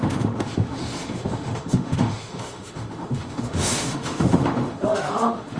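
Ringside sound of a kickboxing bout: irregular thuds and knocks of punches, kicks and footwork on the ring canvas, a short sharp hiss about four seconds in, and a voice calling out briefly near the end.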